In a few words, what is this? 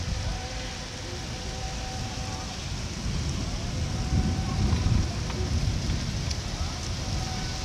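rain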